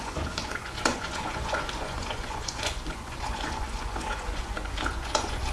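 Wire balloon whisk stirring vanilla bean paste into hot milk and cream in a metal saucepan: a liquid swishing with many light clicks of the wires against the pan.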